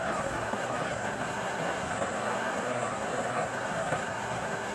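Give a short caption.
Steady, unchanging noise of running machinery in a ship's engine room, with no separate knocks or events.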